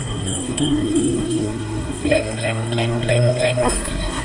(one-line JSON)
{"title": "Bundesplatz, Bern, Schweiz - Amnesty International bycicle activists", "date": "2012-06-27 14:16:00", "description": "Amnesty International activists bycicle to create awareness for the Global Arms Treaty that will be discussed at the U.N. in the next few weeks. Recording was done for radio station Radio Bern RaBe.", "latitude": "46.95", "longitude": "7.44", "altitude": "553", "timezone": "Europe/Zurich"}